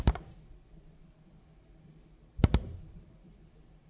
Some variations of mouse click sounds